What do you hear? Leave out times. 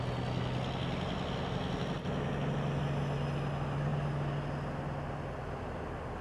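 Diesel engine of a loaded semi log truck pulling away and accelerating.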